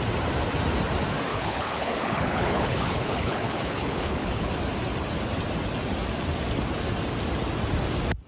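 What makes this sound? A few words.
hurricane wind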